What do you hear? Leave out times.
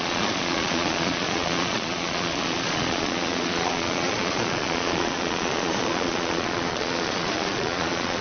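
Cockermouth River water rushing and splashing between boulders in a steady, loud rush.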